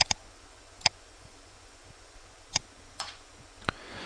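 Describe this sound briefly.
Scattered sharp clicks of a computer mouse and keyboard, about a dozen at uneven intervals, as bones are placed one after another in 3D software.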